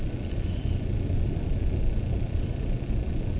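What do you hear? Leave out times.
Steady low rumble, with faint light scratches of a ballpoint pen drawing lines on a paper worksheet.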